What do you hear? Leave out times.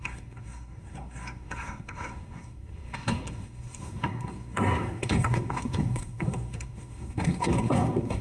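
Steel hand tools and suspension parts clinking and knocking as a nut is undone and the steering knuckle is worked free, ending with a quick run of about ten sharp metal-on-metal strikes.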